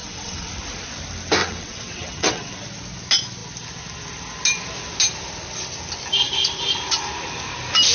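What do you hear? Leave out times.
Dosas sizzling on a hot griddle, with about a dozen sharp metal clinks and scrapes of spatulas and ladles against the griddle and steel pots.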